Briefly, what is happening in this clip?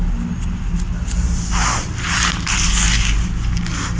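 Hands scooping and patting potting compost into a plastic pot: irregular soft rustling and crumbly scraping of the soil, with a few sharper clicks scattered through.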